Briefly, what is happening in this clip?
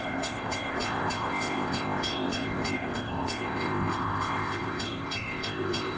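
Waratah double-deck electric train passing over a level crossing: wheel and rail rumble swells as each group of wheels goes by.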